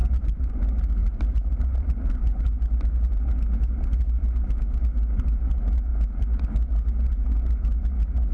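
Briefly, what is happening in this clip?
Wind buffeting the microphone of a bicycle-mounted camera as it rides along a gravel path: a steady, loud low rumble, with the crunch and whir of tyres on gravel beneath it.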